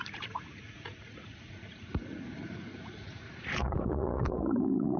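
A few light clicks of a die-cast toy van on the stone pool edge. About four seconds in, a sudden splash, then muffled, bubbling water heard from under the surface as the toy sinks into the pool.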